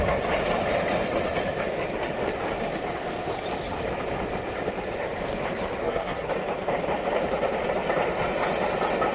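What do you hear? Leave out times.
Steam-hauled passenger train running past behind a GWR Large Prairie 2-6-2T tank engine, the coaches' wheels clattering steadily over the rail joints.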